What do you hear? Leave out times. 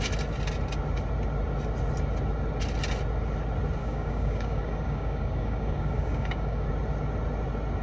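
Steady low hum inside a parked car's cabin with the engine idling, and a few faint short clicks and rustles scattered through it.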